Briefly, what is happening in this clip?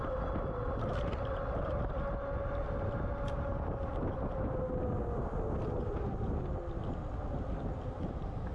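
Aniioki A8 Pro Max e-bike's electric hub motor whining steadily at cruising speed on throttle alone, over heavy wind rush on the microphone.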